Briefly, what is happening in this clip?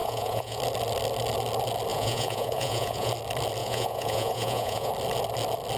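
Steady rush of wind buffeting a bicycle-mounted camera's microphone, mixed with tyre and road noise, as a road bike rides at racing speed.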